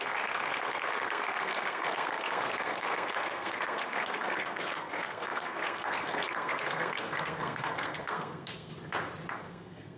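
Audience applauding, starting abruptly as a dense patter of clapping, then thinning to a few last separate claps about eight and a half to nine and a half seconds in.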